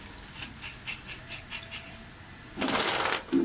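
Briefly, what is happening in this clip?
Fried boondi being scooped out of hot oil with a perforated metal ladle and tipped onto a metal tray.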